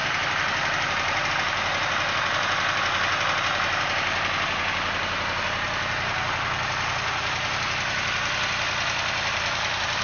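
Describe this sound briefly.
2016 Yamaha YZF-R1M's stock crossplane inline-four engine idling steadily.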